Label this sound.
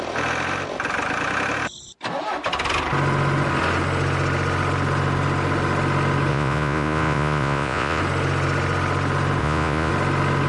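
tractor engine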